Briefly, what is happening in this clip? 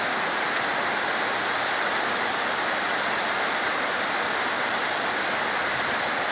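Steady heavy rain falling on palm fronds and tree foliage, an even unbroken hiss.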